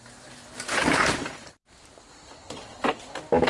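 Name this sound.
hand tool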